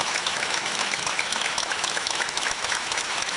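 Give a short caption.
Audience applauding steadily, a dense mass of overlapping hand claps.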